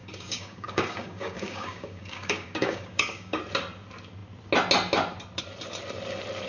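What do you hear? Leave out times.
Steel ladle stirring a thick sauce in a stainless steel pot, knocking and scraping against the pot's sides and bottom in about a dozen irregular clinks.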